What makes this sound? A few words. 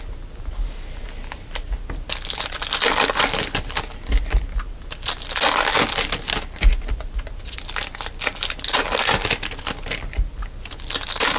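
card pack wrapper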